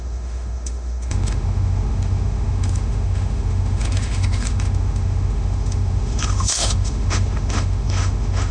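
Crisp nori-salt potato chips being bitten and chewed close to the microphone: many short crunches and crackles, with one much louder crunch about six and a half seconds in.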